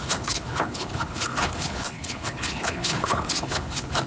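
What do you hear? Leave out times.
Rapid, uneven metal clicking and rubbing of a hand tool working on a motorcycle's front brake caliper as the long caliper mounting bolt is undone and wound out.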